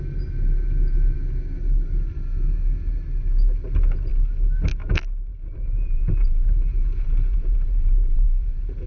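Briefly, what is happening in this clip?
A jet ski on its trailer being towed, heard from on the jet ski: a steady low rumble of the trailer rolling over tarmac and cobbles.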